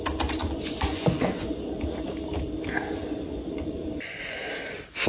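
Single-serve coffee maker humming steadily as it brews, over scattered light clicks; the hum cuts off about four seconds in as the brew finishes, and a dull thump follows near the end.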